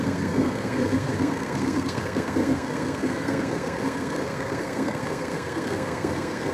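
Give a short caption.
Steady low background hum with a faint, indistinct murmur underneath and no distinct events.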